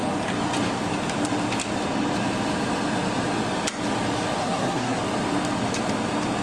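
Steady hum and hiss of projection-booth machinery, with a few sharp clicks as 35mm film is threaded by hand through the projector's sprockets and rollers and their guides are snapped shut.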